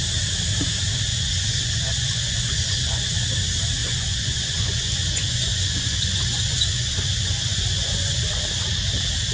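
Steady chorus of insects, a continuous high-pitched drone, over a low rumble, with a few faint ticks about halfway through.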